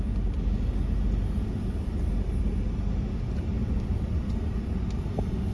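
Steady low rumble heard inside a Ford F-150 pickup's cab as it drives slowly along a sandy dirt road: engine and tyre noise.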